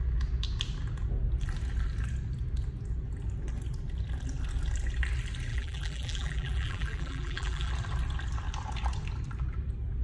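Water pouring in a thin stream from a plastic bottle and splashing into a shallow plastic tub of water. The stream stops near the end as the bottle is lifted.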